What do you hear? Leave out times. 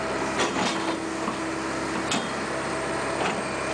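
Cat 215 excavator's diesel engine running steadily under load as the boom and bucket work, its hydraulics adding steady tones that shift as the arm moves.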